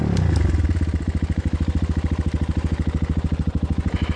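Kayo T4 enduro dirt bike's single-cylinder engine. Its revs drop away in the first second, then it idles with an even, rapid beat of about a dozen firing pulses a second.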